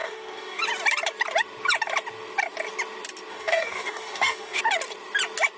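Many short, high-pitched squeaking chirps, several a second, each gliding up and down in pitch, over a steady low hum.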